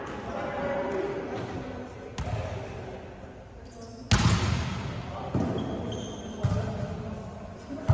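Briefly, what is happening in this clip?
A volleyball being struck during rallies in an echoing gym, with sharp slaps of the ball.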